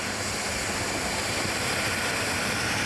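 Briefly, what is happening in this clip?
Two-car British Rail Class 156 Super Sprinter diesel multiple unit running close past, its underfloor diesel engines and wheels on the rails.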